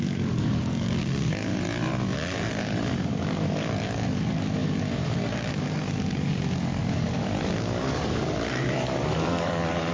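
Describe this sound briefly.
Racing ATV engines running and revving as quads go around a dirt track, the engine pitch rising and falling.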